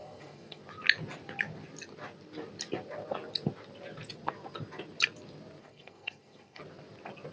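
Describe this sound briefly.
Close-miked chewing of a mouthful of rice and curry eaten by hand, with many short wet mouth clicks and smacks, and fingers working the food on a steel plate.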